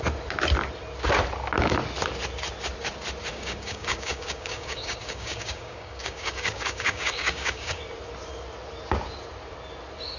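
A stiff-bristled brush scrubbing a small coil-over shock absorber in quick back-and-forth strokes: two runs of rapid short scratches, about six a second. There are two louder knocks early on and a single sharp click near the end as the shock is handled.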